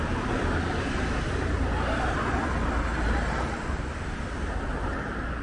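Road traffic on a busy city street: vans and cars passing, a steady low rumble of engines and tyres.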